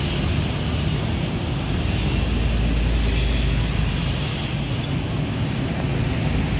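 Steady road traffic passing close by, with wind rumbling on the microphone, swelling a little around the middle.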